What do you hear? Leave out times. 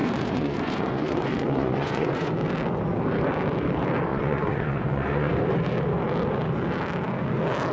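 Jet noise from a JASDF F-15J's twin turbofan engines during a display: a loud, steady rumble with crackling through it.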